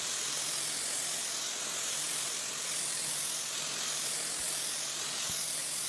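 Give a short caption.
Pressure washer spraying concrete.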